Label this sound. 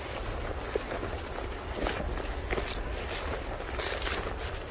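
footsteps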